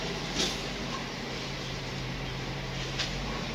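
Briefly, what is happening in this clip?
Heavy truck engine running steadily.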